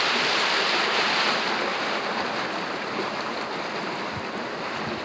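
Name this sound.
stream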